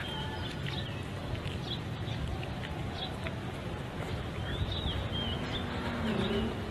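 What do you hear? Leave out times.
A cat chewing food, with faint small clicks.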